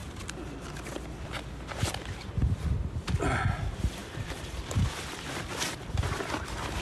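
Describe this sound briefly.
Military-surplus camouflage poncho being pulled from its stuff bag, unfolded, shaken out and drawn on over the head: irregular rustling and crinkling of the waterproof fabric, louder in bursts, with occasional low rumbles.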